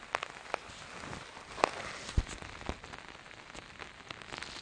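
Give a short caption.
Steady rain falling.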